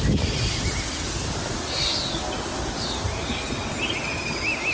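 Birds calling in open marshland. Short downward chirps are heard several times, and a wavering trill runs from a little past three seconds in, over a low rumble near the start.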